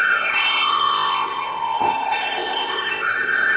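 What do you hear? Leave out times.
Several emergency-vehicle sirens sounding at once.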